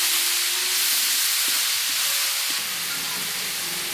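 Leafy greens sizzling as they are stir-fried in a hot metal wok, with a steady hiss that eases slightly after about three seconds. A metal spoon scrapes and taps against the pan a few times.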